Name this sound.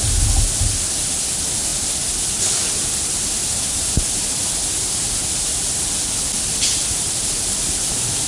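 camera hiss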